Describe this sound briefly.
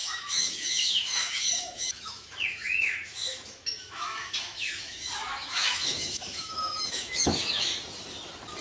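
Birds squawking and chirping in many short calls throughout.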